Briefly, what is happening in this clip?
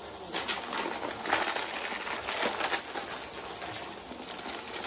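Bissell bagless upright vacuum running as it is pushed back and forth over a rug covered in rubber bands, hair, glitter and gritty debris. The debris crackles and rattles up into the machine, swelling with each pass over the pile and easing in between.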